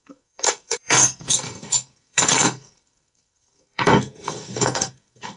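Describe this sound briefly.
Metal hand tools (wrenches, pliers, screwdrivers) clinking and clattering against each other on a table as they are picked up and put down.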